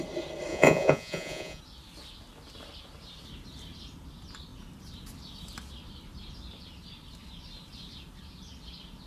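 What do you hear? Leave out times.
Metal parts of a small Briggs & Stratton engine clinking and knocking as it is taken apart by hand.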